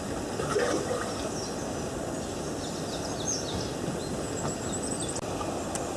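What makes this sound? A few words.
birds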